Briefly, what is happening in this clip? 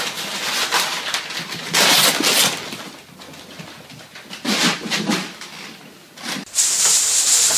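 A plastic bag rustling and crinkling in repeated bursts as a cat struggles about with its head inside it, with quieter gaps in between.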